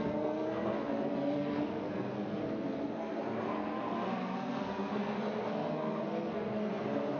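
Several open-wheel racing cars' engines running at high revs, their overlapping notes sliding up and down in pitch.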